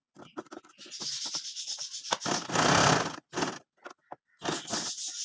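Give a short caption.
Cloth rustling and rubbing as hands smooth and shift fabric under a sewing machine's presser foot, with small clicks, in uneven bursts.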